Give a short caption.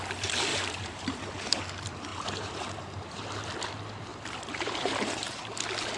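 Small waves lapping and splashing against a concrete bank, rising and falling unevenly.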